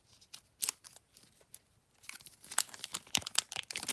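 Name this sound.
foil wrapper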